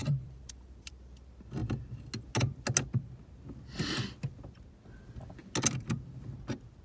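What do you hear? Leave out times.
Irregular metallic clicks and clinks of hand tools and small parts being worked on a car's steering column.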